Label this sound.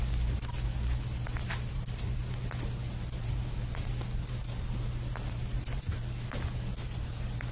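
cat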